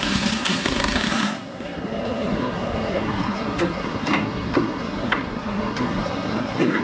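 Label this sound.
welding arc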